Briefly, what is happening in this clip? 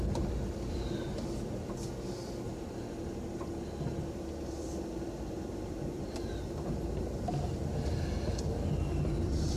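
Car engine running and tyres on the road, heard from inside the cabin while driving slowly.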